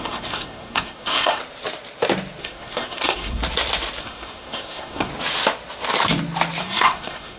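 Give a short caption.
Plastic shrink-wrap and card packaging crinkling and tearing as hands unwrap a box of trading card packs, mixed with scattered taps and clicks as packs and boxes are handled on a table. The sounds come in short, irregular bursts.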